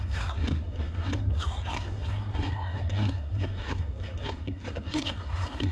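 Close-up chewing of powdery freezer frost: a run of irregular crisp crunches over a steady low hum.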